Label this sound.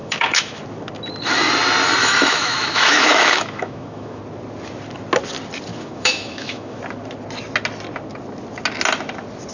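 power tool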